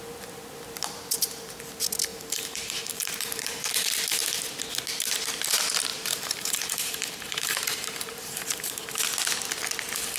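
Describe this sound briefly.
Waxed-paper wrapper of a 1990 Topps baseball card wax pack being torn and unfolded by hand.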